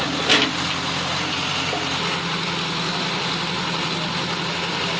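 An engine idling steadily with a low, even hum, and a single sharp click about half a second in.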